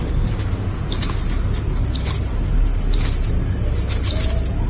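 Light scattered clicks and scratches, about one a second, from a young common swift being hand-fed in a cardboard box, over a steady high-pitched whine.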